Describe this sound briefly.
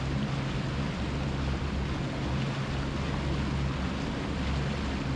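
Bass boat's outboard motor running steadily at cruising speed, a low engine drone under rushing wind and water noise.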